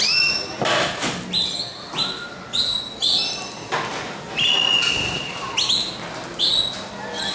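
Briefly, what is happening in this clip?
Domestic canaries singing: a string of clear whistled notes, some held steady and some gliding, mixed with short trills, mostly high-pitched.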